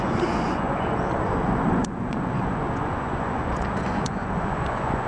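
Steady noise of a twin-engine jet airliner's engines passing overhead, dropping suddenly in level about one and a half seconds in.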